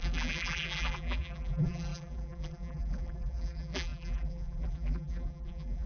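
Call duck drinking from a cup of ice water: a short burst of splashing and bill clicking in the icy water about half a second in, then a thump and a single sharp click, over a low steady hum.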